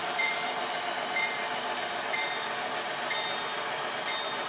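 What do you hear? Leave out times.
Model freight train running along its track.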